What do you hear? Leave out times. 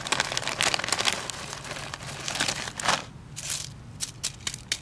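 A clear plastic bag of white nylon zip ties crinkling and rustling as hands dig into it and pull out a bundle of ties.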